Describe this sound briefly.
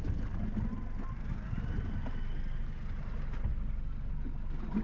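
Steady low rumble of wind on the microphone aboard a small boat at sea.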